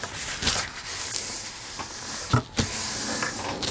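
Rustling of a diamond painting canvas and its release paper as hands slide and smooth it across a table, with a couple of brief taps a little past halfway.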